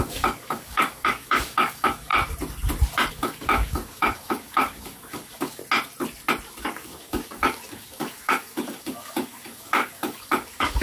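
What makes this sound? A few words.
knocking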